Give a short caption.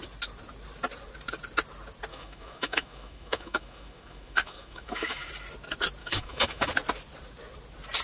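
Scattered clicks and light metallic clinks of a steel circlip and washers being worked onto the wheel axle of a Gtech AirRam cordless vacuum sweeper.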